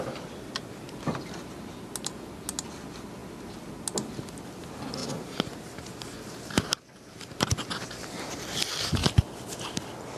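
Handling noise of a clip-on lapel microphone being fastened to clothing: irregular sharp clicks and soft rustling picked up by the microphone itself. The sound drops out briefly about seven seconds in, then the clicks and rustling resume.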